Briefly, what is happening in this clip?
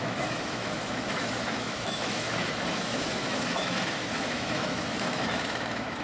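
Freight train cars rolling past on the adjacent track, a steady clatter and rumble of wheels on rail, mixed with the diesel engines of the excavator and backhoe running at the track work.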